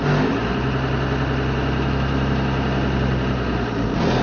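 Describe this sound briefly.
Lorry's diesel engine running with a steady low hum, its pitch shifting a few times.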